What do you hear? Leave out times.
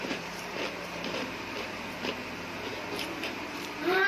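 Close-up eating sounds of a person eating rice and soy-sauce chicken by hand: scattered wet mouth smacks and chewing clicks.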